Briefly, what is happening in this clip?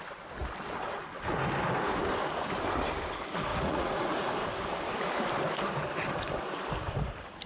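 Wind buffeting the microphone over the wash of the sea, with uneven low thumps.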